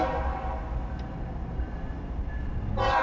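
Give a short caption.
CSX diesel freight locomotive's air horn sounding a chord of several tones.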